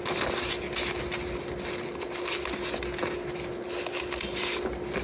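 Paper banknotes and a cash envelope being handled, with soft rustling and a few light clicks and taps spread through.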